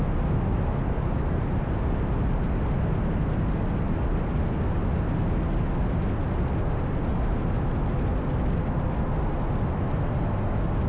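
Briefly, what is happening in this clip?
Wind rushing over the microphone of a camera mounted on the outside of a moving car, mixed with tyre and road noise: a steady, deep rumble with no clear engine note standing out.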